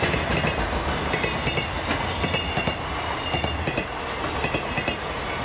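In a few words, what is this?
freight train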